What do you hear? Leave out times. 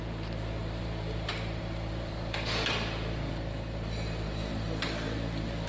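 Steady low electrical hum of workshop machinery, with a handful of short, sharp metallic clicks and taps as a boring machine's bar is brought down to a connecting rod bush.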